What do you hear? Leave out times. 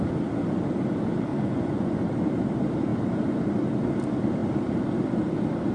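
International 1460 combine harvester running steadily as it shells corn: a continuous drone of its diesel engine and threshing machinery.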